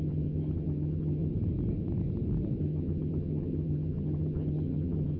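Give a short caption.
Boeing 737-800 cabin noise on final approach: the engines and the rush of air past the fuselage make a loud, steady low rumble with no change.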